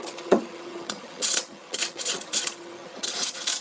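Stick-welding arc at the electrode tip, sputtering in irregular crackles, then settling into a steady frying crackle near the end as the arc holds.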